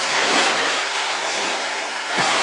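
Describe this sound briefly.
Small waves washing onto a sandy beach.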